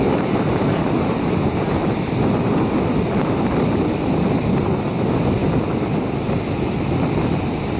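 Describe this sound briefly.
Sloppy, wind-chopped ocean surf breaking along the shore: a continuous rushing noise that swells and eases.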